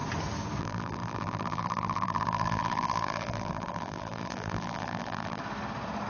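BKM-321 trolleybus standing at a stop with its doors open, its onboard electrical machinery running with a fast-pulsing hum that is loudest about one and a half to three and a half seconds in.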